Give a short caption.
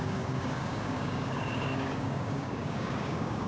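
Steady low hum of a motor vehicle engine running.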